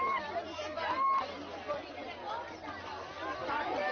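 Zoo visitors talking, several voices chattering over one another.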